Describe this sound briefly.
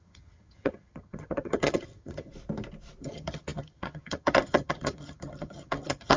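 Hands refitting plastic socket fittings and their cover plates into a caravan's plastic wall trim: irregular clicks, knocks and snaps of plastic parts being pressed into place, with handling rustle between them.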